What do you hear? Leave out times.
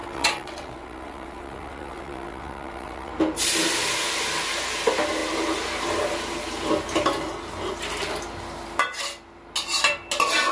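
Boiled meat, stockfish and pomo going into a pot of hot red palm oil and ground ogbono.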